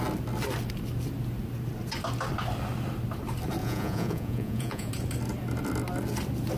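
Light clicks and rubbing from a gloved hand turning the small rotary address dials on an HVAC indoor unit's control board, over a steady low hum.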